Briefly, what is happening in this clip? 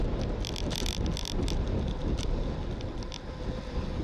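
Wind buffeting an action camera's microphone as a road bicycle coasts downhill at about 40 km/h, with frequent sharp rattling clicks from the bike and camera mount over the road surface.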